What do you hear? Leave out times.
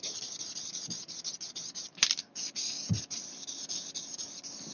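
Steady abrasive scrubbing on a part, stopping briefly a few times.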